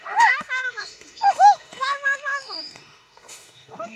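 Boys' voices shouting and calling out to each other during an outdoor game, with several loud, high calls in the first half and quieter calls near the end.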